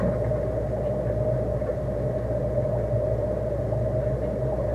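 Steady mechanical hum and drone of running aquarium equipment, with a constant midrange tone over a low hum.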